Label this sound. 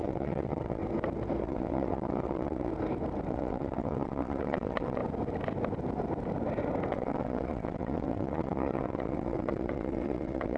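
road noise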